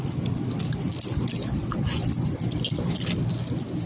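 Small metal dog collar tags jingling and clinking irregularly as the dogs move, with two louder clinks about one and a half seconds in.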